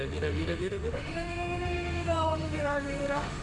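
A man's voice singing wordless, drawn-out notes that slide slowly up and down, over the steady low drone of the truck's engine heard from inside the cab.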